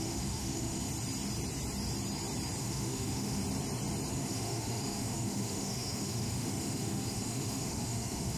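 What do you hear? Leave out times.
BAE Hawk jet's turbofan engine running steadily: a constant high whine over a low rumble, without rising or falling.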